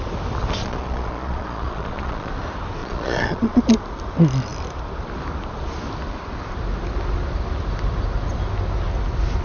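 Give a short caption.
Steady rush of a flowing river with a low wind rumble on the microphone.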